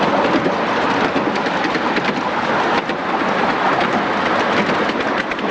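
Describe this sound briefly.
A 7.25-inch gauge miniature train rolling along with passengers aboard: a steady rumble and rattle of small wheels on the rails, with a dense run of clicks throughout.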